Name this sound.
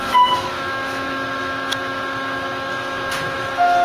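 elevator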